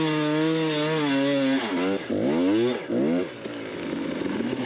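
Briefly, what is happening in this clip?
Dirt bike engine revving up and down under load while climbing a steep hill.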